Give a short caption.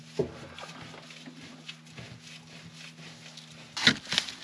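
Clamps being set and tightened onto a freshly glued laminated wooden frame.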